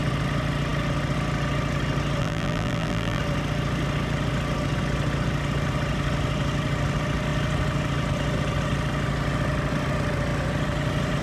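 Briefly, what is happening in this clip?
Small boat's outboard motor running steadily with an even hum.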